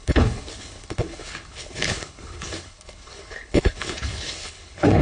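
Kitchen cabinet doors and a drawer under a stainless steel sink being opened and handled: a few scattered knocks and clicks, the loudest near the end.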